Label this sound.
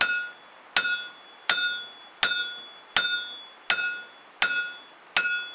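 hammer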